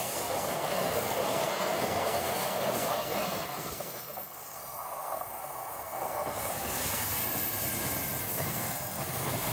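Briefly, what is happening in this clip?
Container wagons of a long freight train rolling past, their wheels running over the rail joints in a steady clickety-clack.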